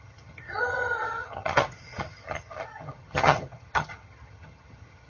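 A few sharp knocks and clinks as items are set onto the door shelf of a small refrigerator, the loudest about three seconds in. A brief hummed voice sound comes about half a second in.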